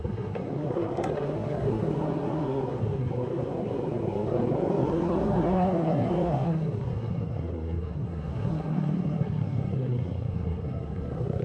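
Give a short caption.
Yamaha MT25's 250 cc parallel-twin engine accelerating through slow city traffic, its revs rising in repeated pulls and dropping back at each gear change or roll-off, several times over, with a steady low rumble beneath.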